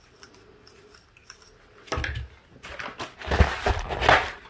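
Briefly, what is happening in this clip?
Hands cleaning a hair dryer motor.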